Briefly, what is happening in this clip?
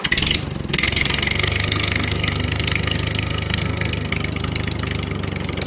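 A steady engine putter, like a small tractor engine idling, from a miniature model tractor as it pulls loaded trailers.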